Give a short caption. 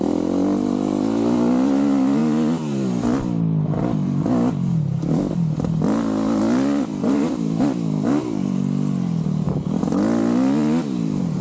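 Yamaha YZ125 single-cylinder two-stroke dirt-bike engine under way, its pitch climbing high as the throttle opens and dropping back, over and over, with short knocks and rattles from the bike on rough ground.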